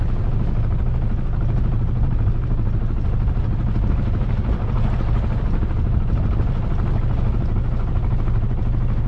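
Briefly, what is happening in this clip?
Engine of a 1968 Westerly Cirrus sailing yacht running steadily, a constant low drone with a hiss of water over it.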